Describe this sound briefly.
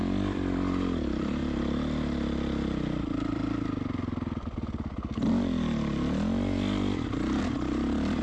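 2008 Honda CRF450R dirt bike's single-cylinder four-stroke engine under way, its revs rising and falling over and over as the throttle is worked.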